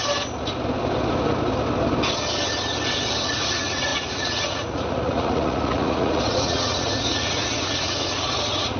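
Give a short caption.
Homemade circular table saw ripping teak slabs into boards.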